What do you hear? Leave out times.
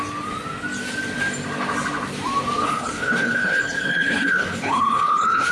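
A siren wailing.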